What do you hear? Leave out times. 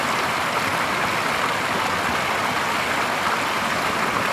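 Small stream of spring water splashing steadily from a spout and over a low drop into a shallow pool: an even, unbroken rush of water.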